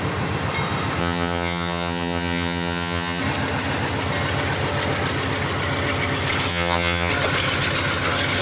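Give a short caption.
Amtrak GE Genesis P42DC diesel locomotive running steadily as it slowly pulls its train away, a mix of engine drone and whine.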